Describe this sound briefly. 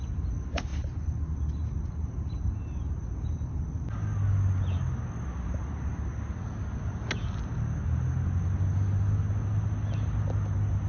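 Steady high insect trilling from the grass, with four sharp clicks.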